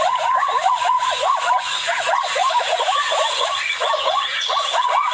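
Zebras calling: a fast, continuous run of short, overlapping bark-like calls, several a second.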